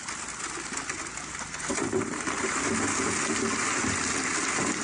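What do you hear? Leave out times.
Water gushing from the spray bar of an Answer highbanker onto gravel and rock in its steel hopper, with a Honda water pump's engine running.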